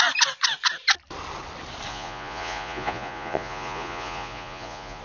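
A man yelling over a few sharp clattering knocks for about a second and a half, then a sudden cut to a steady, fairly quiet hiss of wind and water around a sailboat at anchor.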